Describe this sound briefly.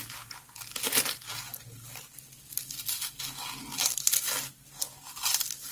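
Close-miked eating sounds.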